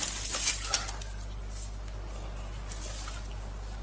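Plastic wrapping being torn and crinkled off a new water-purifier filter cartridge during about the first second. After that there is only a faint steady low hum, with one small click about three seconds in.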